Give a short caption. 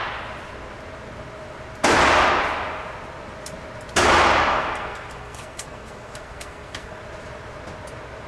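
Pistol fired shot by shot in an indoor shooting range.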